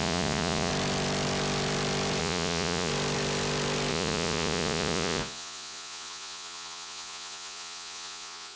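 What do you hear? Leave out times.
Dillon Aero M134 minigun firing one continuous burst.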